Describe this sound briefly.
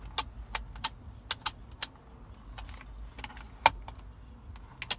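Irregular sharp clicks and light rattles, many of them spread unevenly through the whole stretch, over a low steady rumble.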